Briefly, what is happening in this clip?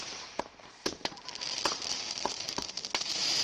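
Firework fountains spraying sparks: a loud, steady hiss full of dense crackling, with a few sharp pops.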